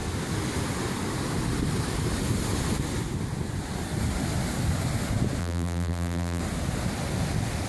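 Rough surf breaking and washing over black lava rocks, a steady rush of whitewater, with wind rumbling on the microphone.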